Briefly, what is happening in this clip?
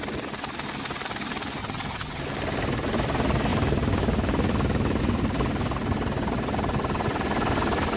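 Helicopter rotor and engine noise recorded from on board the aircraft, a steady dense chop.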